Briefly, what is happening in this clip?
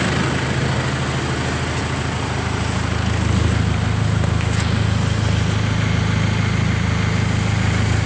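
2007 Mitsubishi Triton's 3.2-litre four-cylinder turbo diesel idling steadily with the bonnet open.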